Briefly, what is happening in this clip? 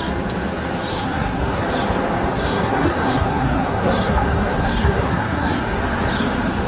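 Open-top double-deck electric tram approaching slowly with a low, steady rumble.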